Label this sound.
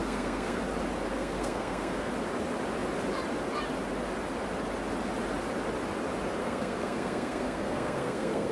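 water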